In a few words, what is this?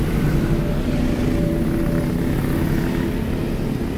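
motorcycle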